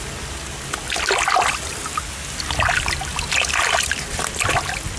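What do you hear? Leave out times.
Wet mud and fish spilling from a woven basket into a plastic bucket in a quick patter.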